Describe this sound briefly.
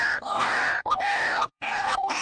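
White-breasted waterhen (ruak-ruak) calls played as a trapper's lure.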